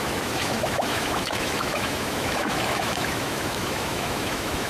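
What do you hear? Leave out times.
Water splashing from a hooked fish fighting at the surface and legs wading in the shallows.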